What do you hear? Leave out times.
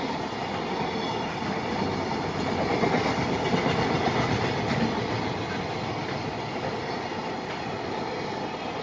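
A long JR Freight container train, hauled by an electric locomotive, passes over a level crossing.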